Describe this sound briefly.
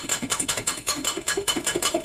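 A fork whisking oil and lemon-juice dressing in a glass measuring jug: a rapid, even clicking of metal tines striking the glass, kept up the whole time.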